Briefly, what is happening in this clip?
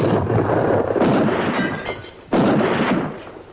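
Sustained gunfight: volleys of rifle and pistol shots, many overlapping, each trailing off in a long echo.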